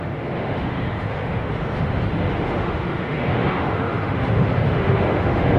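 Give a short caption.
Jet airliner's engines rumbling, growing steadily louder as the plane draws nearer.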